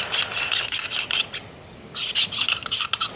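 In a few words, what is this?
screw thread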